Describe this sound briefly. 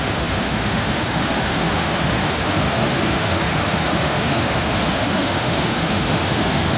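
Rushing water of a rocky mountain stream tumbling over small cascades, a steady even rush of white water.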